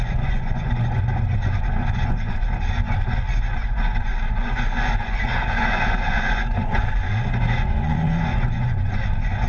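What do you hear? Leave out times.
Polaris RZR side-by-side engine running while the machine is driven along a dirt trail, heard from the open cab under steady rushing wind and trail noise.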